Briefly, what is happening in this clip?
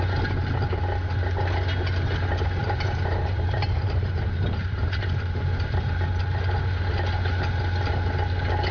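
Tractor engine towing an International Harvester disc plough under load, a steady low drone.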